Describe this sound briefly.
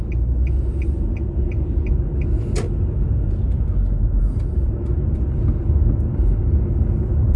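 Low engine and road rumble heard from inside a car.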